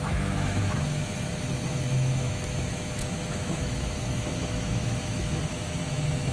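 TIG welding arc on duplex stainless steel pipe during the cap pass, a steady hiss over a low hum. Near the end the low hum drops away and the sound changes.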